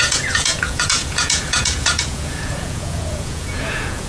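Stir stick clicking against the inside of a small cup of black acrylic paint as it is stirred: a quick, faint run of clicks for about two seconds.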